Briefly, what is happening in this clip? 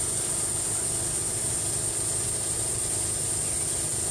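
Steady, unbroken high-pitched drone of insects in the summer heat, over a low even hum.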